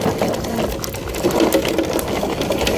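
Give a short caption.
Plastic toy trucks pushed over wet, rough pavement, their wheels rolling and scraping with light splashing.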